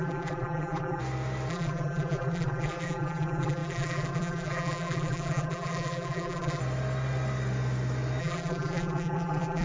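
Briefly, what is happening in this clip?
Tractor engine working under load while pulling a mounted plough through the soil, a steady low drone that holds one pitch throughout.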